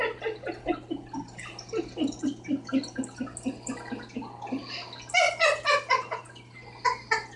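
Stifled human giggling: a quick run of short chuckles, then a louder burst of laughter about five and a half seconds in, over a low steady hum.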